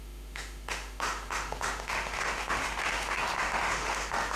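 Audience applauding: a few scattered claps begin about half a second in and swell within a second into steady, dense applause.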